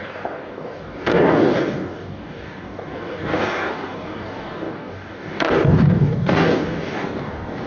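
Sharp thuds of hands striking and shoving against a body and clothing in a Wing Chun push drill, each followed by a short rustle. One comes about a second in, and two more close together a little past the middle.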